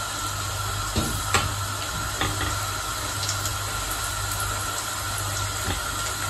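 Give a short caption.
Breaded arancini deep-frying in a saucepan of hot oil, a steady sizzle and bubbling.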